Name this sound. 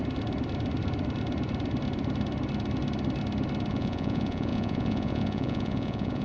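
diesel locomotive engine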